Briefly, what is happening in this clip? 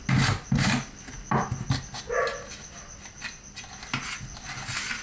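Plastic tub of protein gainer powder being handled: the lid taken off and the scoop worked in the tub.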